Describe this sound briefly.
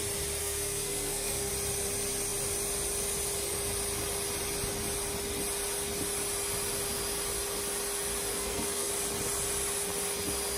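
Numatic George cylinder vacuum cleaner running steadily: an even rush of airflow with a steady motor tone over it.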